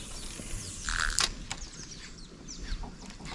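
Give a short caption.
Spinning reel being cranked during a lure retrieve, its gears and line roller giving irregular ticks and clicks as the rod twitches the lure.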